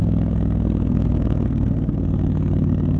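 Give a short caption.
Triumph Scrambler 1200 XC's parallel-twin engine, heard raw from the rider's seat.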